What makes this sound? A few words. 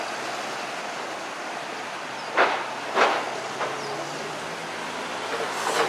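ambient noise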